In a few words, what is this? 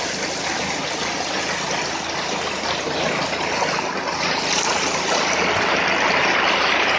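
stream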